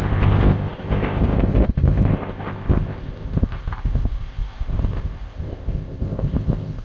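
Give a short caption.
Wind buffeting the camera's microphone: a gusty low rumble that rises and falls throughout.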